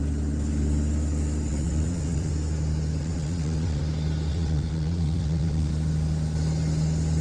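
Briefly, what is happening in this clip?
Truck engine running steadily under way, heard from inside the cab.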